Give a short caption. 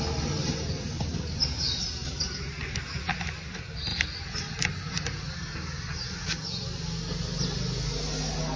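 Outdoor ambience.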